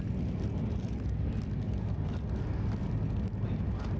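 Steady low rumble of an express train's passenger coach running at speed, heard from inside the coach, with a few light clicks and rustles of food packaging being handled.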